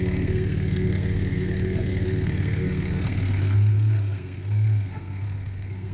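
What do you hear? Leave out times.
Ferrari 812 Superfast's naturally aspirated 6.5-litre V12 idling steadily through an iPE aftermarket exhaust.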